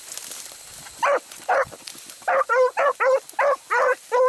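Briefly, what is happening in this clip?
Beagle baying on a rabbit's scent line.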